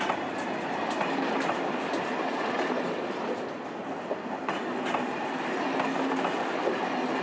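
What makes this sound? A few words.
train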